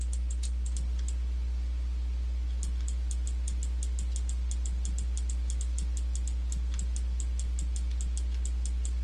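Computer mouse button clicked rapidly over and over, about five clicks a second, with a brief pause about a second in. A steady low electrical hum runs underneath.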